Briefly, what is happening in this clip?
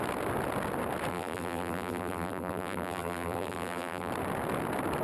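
Steady rush of wind and motor noise picked up by a GoPro riding on an X8 flying wing in flight.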